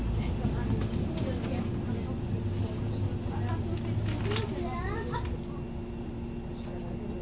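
City bus interior: the engine runs with a steady hum and a deep rumble, which eases about five and a half seconds in. People's voices sound in the background.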